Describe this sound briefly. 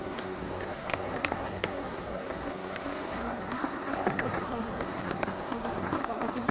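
OO gauge model train running along its track, heard from on board: a steady rumble with scattered sharp clicks.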